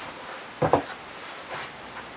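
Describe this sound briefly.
Small wooden box with metal corner trim being turned over and set down on a paper-covered table.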